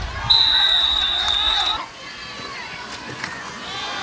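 Football stadium crowd voices, with a referee's whistle blowing one steady high note from about half a second in for about a second and a half, signalling the play dead after the tackle. The sound drops abruptly at about two seconds to quieter crowd voices.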